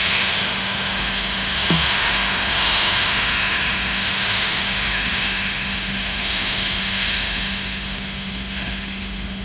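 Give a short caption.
Tomato dosa batter sizzling on a hot iron dosa pan as it is poured and spread in a spiral with a ladle.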